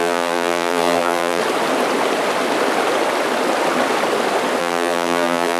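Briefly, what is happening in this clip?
Shallow rocky stream running and splashing over stones and small spills of white water, a steady, even rush with no change.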